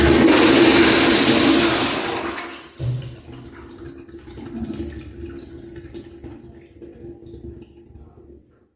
Sound effects > Objects / House appliances
WATRPlmb-Samsung Galaxy Smartphone, CU Toilet Flush, Quiet Air Tank Fill Nicholas Judy TDC
A toilet flushing and air tank filling quietly. Recorded at the Richmond VA Medical Center.